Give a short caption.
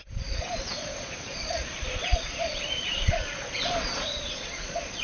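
Birds calling.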